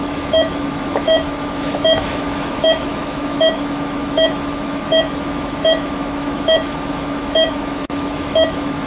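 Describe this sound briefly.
Operating-room patient monitor beeping in time with the patient's heartbeat.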